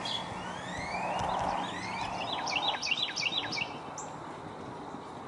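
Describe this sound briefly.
Wild birds calling: clusters of quick chirping notes, with a few rising whistled sweeps between them, over a faint background hiss.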